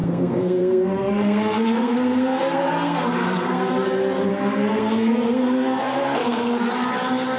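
BMW M4 DTM race car's 2.0-litre turbocharged four-cylinder engine pulling hard, its pitch climbing steadily through the gears with a short break at a shift about three seconds in.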